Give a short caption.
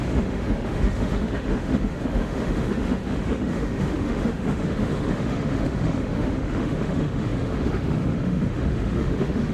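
Freight train cars rolling past close by, their steel wheels running on the rails in a steady, loud, unbroken noise.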